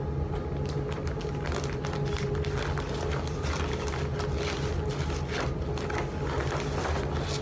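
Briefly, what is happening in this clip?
Thin clear plastic sleeve crinkling and crackling as it is handled and pulled open.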